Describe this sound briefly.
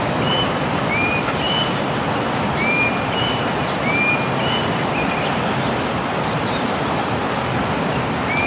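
Steady rushing of a river.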